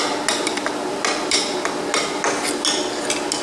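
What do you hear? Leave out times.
Ball-peen hammer tapping a screwdriver wedged against a thin cylinder liner in a cast-iron Perkins three-cylinder diesel block: about twenty light metallic strikes at an uneven pace, the first the loudest. This is the screwdriver method of collapsing the liner so it can be pulled from the bore.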